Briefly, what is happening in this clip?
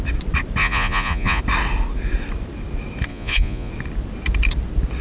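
Hi-Point .45 ACP pistol being handled between strings of fire.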